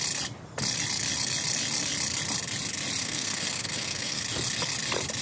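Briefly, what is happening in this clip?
Winch ratchet clicking rapidly as the winch is worked, hoisting a heavy load.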